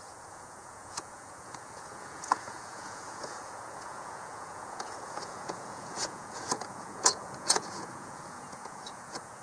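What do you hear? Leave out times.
Irregular sharp metal clicks and taps from pliers and hands working the bent metal hinge tabs of an RV roof vent lid, bunched in clusters, over a steady high insect buzz.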